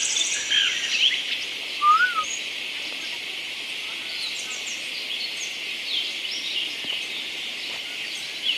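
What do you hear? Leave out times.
Birds calling in woodland: a busy chorus of chirps and trills.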